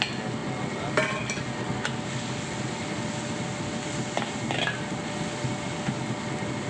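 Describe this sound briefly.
Sliced shallots, garlic, tomato and chilli stir-frying in oil in a wok, with a steady sizzling hiss.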